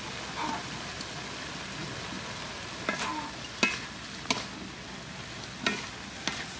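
Cow heart, cucumber pickle and green onion sizzling in a wok with a steady frying hiss. From about halfway through, wooden chopsticks stirring the food knock against the pan several times in sharp clicks.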